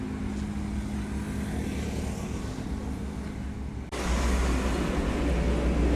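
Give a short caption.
Roadside traffic: a vehicle engine runs steadily.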